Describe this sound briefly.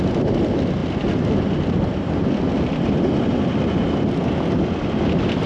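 Vehicle driving along a rough dirt track: a steady, loud rumble of tyre and road noise without a break.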